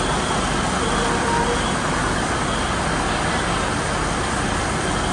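Steady low background rumble, an even noise with no distinct events.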